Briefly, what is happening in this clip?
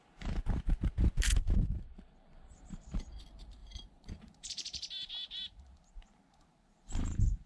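Black-capped chickadees calling.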